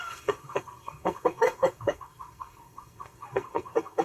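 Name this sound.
chicken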